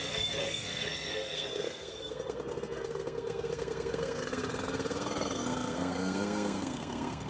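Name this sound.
angle grinder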